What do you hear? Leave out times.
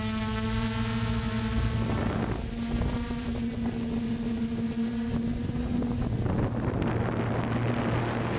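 Multirotor drone's electric motors and propellers whirring, heard from the drone itself.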